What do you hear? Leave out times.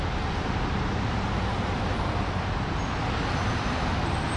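Busy city road traffic heard from above: cars, buses and motorbikes passing in a continuous low rumble.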